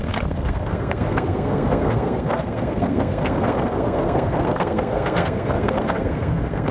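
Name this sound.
wind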